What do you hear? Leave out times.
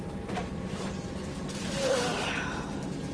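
Steady running rumble of a moving train, heard from inside the carriage.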